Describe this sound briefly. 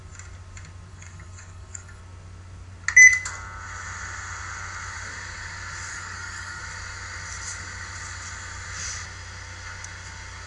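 LG microwave oven.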